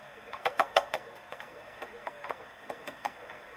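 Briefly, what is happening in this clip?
Woodpecker pecking and chipping at tree bark: irregular sharp taps.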